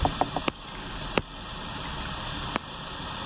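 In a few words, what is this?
tapping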